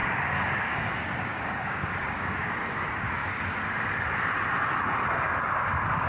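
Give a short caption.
Jet airliner passing low.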